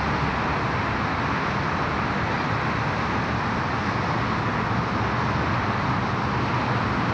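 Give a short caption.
Steady road traffic noise.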